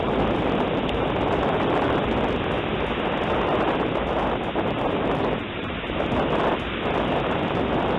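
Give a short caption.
Wind rushing over the microphone of a small camera hanging from a kite line: a loud, steady roar with a couple of brief dips in level.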